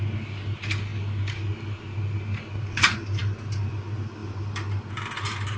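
Light clicks and knocks of cookware being handled at the stove, one sharper click about three seconds in and a short rustling hiss a little after five seconds, over a steady low hum.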